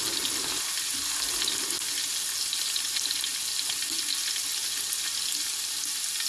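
Chopped onion frying in hot oil in an aluminium pressure-cooker pot: a steady sizzle with scattered crackles and a few sharper pops.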